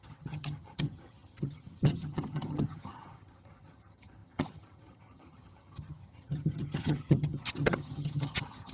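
A dog moving close against the microphone, brushing it in irregular bursts that are busiest near the end, with light metallic jingling.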